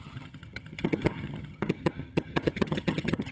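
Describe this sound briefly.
Paintball markers firing.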